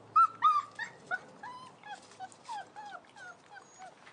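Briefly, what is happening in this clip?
A six-week-old puppy whimpering.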